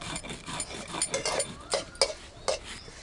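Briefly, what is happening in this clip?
A spatula stirring and scraping in a metal karai where panch phoron, bay leaves and dried red chillies are frying in mustard oil. A soft sizzle comes first.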